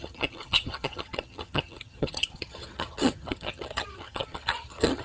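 A person biting and chewing fried dumplings: an irregular string of short crunches and wet mouth clicks.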